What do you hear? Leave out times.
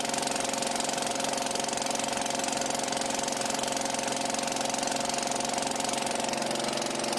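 Boat engine running steadily at an even pitch.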